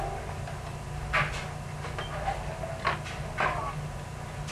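Kitchen clatter: four sharp knocks and clinks of utensils, dishes or cupboard doors, the loudest about three and a half seconds in, over a steady low hum.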